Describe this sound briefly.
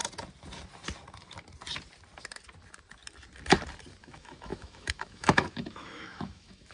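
Scattered clicks, knocks and rattles of a diagnostic interface cable and its plug being handled and pushed into a vehicle diagnostic socket.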